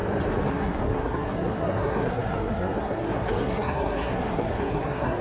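Escalator running: a steady mechanical rumble with a few faint clicks.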